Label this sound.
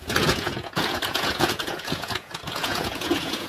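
paper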